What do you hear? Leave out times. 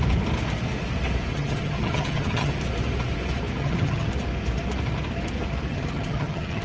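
Suzuki Futura on the move, heard from inside the cabin: steady engine and road noise, with scattered clicks and knocks.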